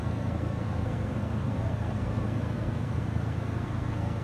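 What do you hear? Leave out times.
Airbus A320-214's CFM56 jet engines heard from the ground as the airliner flies over.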